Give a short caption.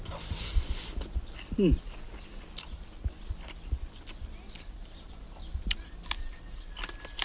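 Close-up mukbang eating sounds: chewing and lip-smacking on chicken curry and rice eaten by hand, as many short, wet clicks that keep on through the stretch.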